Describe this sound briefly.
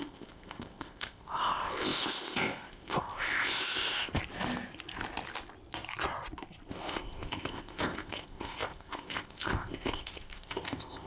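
Close-miked mouth sounds of biting, chewing and gnawing on a meat bone covered in egusi soup: many short wet clicks and crunches.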